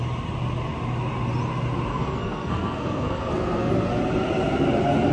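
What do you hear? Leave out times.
Double-deck Sydney Trains electric train departing a platform. A steady hum and a high tone come first.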